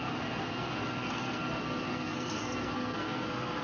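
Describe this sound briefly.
Tow truck's engine idling steadily.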